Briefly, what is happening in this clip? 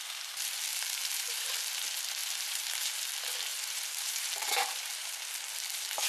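Food sizzling as it fries in a pan, with occasional clicks of stirring.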